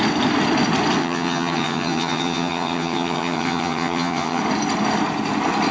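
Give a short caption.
Steam traction engine driving along a tarmac road towards the camera: a steady mechanical clatter and rumble from its motion and steel wheels.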